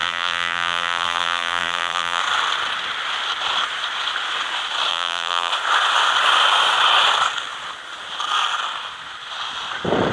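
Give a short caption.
Skis sliding and scraping over groomed, packed snow on a descent: a steady hiss that swells and fades with the turns.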